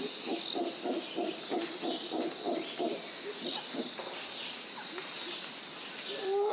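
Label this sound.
animals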